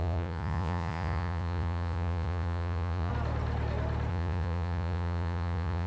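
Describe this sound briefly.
GM 4-71 "Screaming Jimmy" two-stroke supercharged diesel engine running just after being started.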